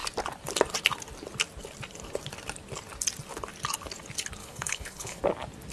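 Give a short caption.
Close-miked eating of creamy pasta: wet chewing and lip smacks, with noodles slurped into the mouth, in irregular sharp clicks throughout.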